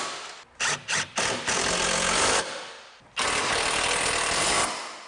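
Impact wrench running down and tightening the bolts on the rear stabilizer bar bushing brackets: two short blips about half a second in, then two longer runs of about a second or more each.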